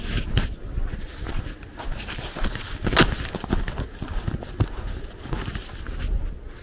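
Footsteps on a dirt lane with close handling noise, and one sharp click a little before the midpoint as something is handled right at the microphone.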